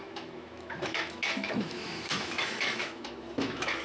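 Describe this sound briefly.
Irregular clinks and knocks of gym equipment being handled and moved, about a dozen, over a faint steady hum.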